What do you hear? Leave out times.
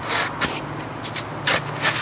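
A wooden shovel scraping and scooping snow.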